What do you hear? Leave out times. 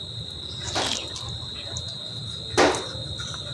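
A steady high-pitched insect trill, typical of a cricket, runs throughout. Over it come a few soft clicks and taps as whole snakehead fish are worked onto metal skewers.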